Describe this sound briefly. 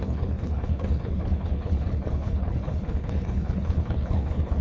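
Narrowboat's diesel engine running steadily under way, a low knocking rumble.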